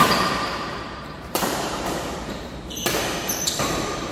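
Badminton rackets hitting a shuttlecock in a doubles rally: three sharp hits about a second and a half apart, with a lighter one soon after the third, echoing in a large hall.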